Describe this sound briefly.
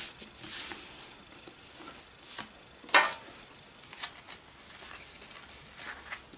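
Pokémon trading cards being gathered up off a playmat and handled.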